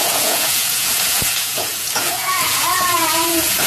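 Chopped onions sizzling in hot oil in a steel kadhai, with a metal spoon stirring and scraping against the pan. About three seconds in, a three-month-old baby briefly coos.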